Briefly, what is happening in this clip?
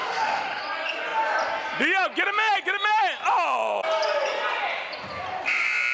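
Basketball game sounds echoing in a gym: a ball dribbled on the hardwood court, with players' and spectators' voices.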